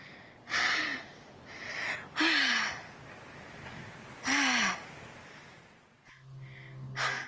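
A woman breathing heavily and out of breath, with about five loud, breathy gasps and sighs a second or two apart, some carrying a little voice that falls in pitch.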